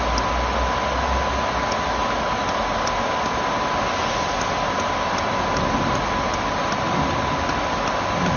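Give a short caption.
Mini jewelry laser welding machine at work.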